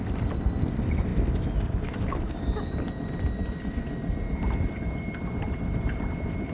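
Low, uneven rumble of wind buffeting the microphone out on open water, with a faint, thin, steady high whine over it.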